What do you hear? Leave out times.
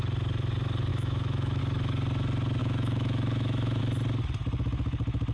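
2020 CFMOTO CForce 450L ATV's single-cylinder engine running steadily, with a few small shifts in pitch.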